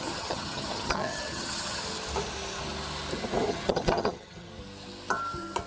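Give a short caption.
Mixed seafood sizzling as it hits hot butter and garlic in a stainless steel pan.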